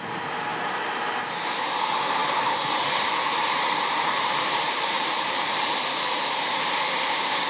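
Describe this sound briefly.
A military jet's engines running on the ground.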